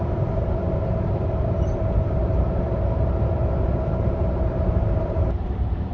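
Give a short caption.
Amtrak Capitol Limited passenger train running on the rails, heard from inside the car: a steady low rumble of wheels and car body with a steady hum on top.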